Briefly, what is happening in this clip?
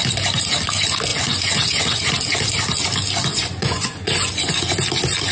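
A utensil stirring wet batter in a glass bowl.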